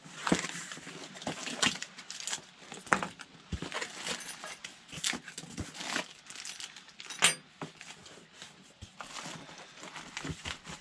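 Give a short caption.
Cardboard box being opened by hand: irregular crinkling, tearing and scraping of cardboard and packaging, with a few sharper snaps.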